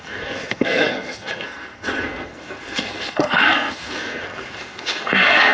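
A person breathing hard and puffing from exertion after a strenuous climb, with a few loud exhales near the end and some short knocks in between.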